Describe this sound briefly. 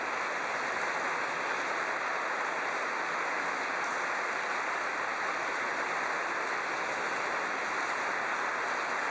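Audience applauding steadily, a dense even clapping that neither builds nor fades.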